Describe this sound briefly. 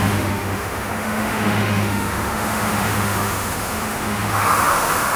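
Urban road traffic: a vehicle engine climbing in pitch in steps as it pulls away, over a steady traffic hum.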